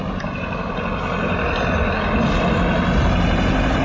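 A Tata bus's diesel engine running as the bus drives up a gravel road toward the listener, growing steadily louder as it comes close.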